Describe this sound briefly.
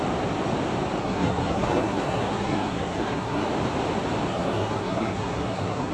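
Steady, loud wind rush buffeting the microphone of an action camera on a motorcycle at highway speed (about 55–60 mph), with road and engine noise buried in it and no engine note standing out.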